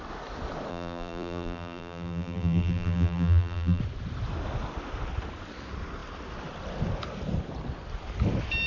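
Wind gusting on the microphone over water lapping, rising and falling in rumbles. A single sharp click about seven seconds in, and a short high-pitched tone near the nine-second mark.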